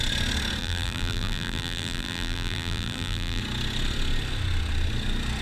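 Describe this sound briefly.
Quad ATV engine running steadily at low speed.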